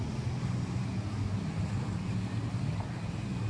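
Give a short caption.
Engine running steadily with a low, wavering drone, over a constant noisy hiss.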